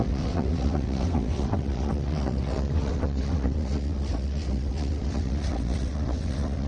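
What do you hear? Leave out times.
Water and air blasting steadily out of a newly drilled borewell's discharge pipe as the well is test-pumped, a loud continuous rushing spray. A steady low engine drone from the drilling rig runs underneath.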